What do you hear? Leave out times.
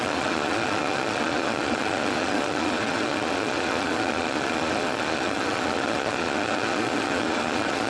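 Sanriku Railway diesel railcar standing at a station with its engine idling, a steady hum.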